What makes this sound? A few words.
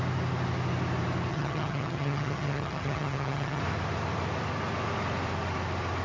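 locomotive engine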